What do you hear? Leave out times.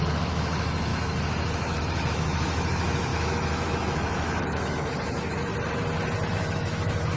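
62.5 kVA diesel generator set's engine running steadily at constant speed, a low even drone with mechanical clatter.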